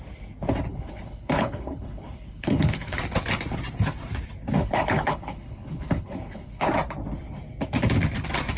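Tarot cards being shuffled and handled: irregular sharp clicks and knocks over a rustle, with louder clatters now and then.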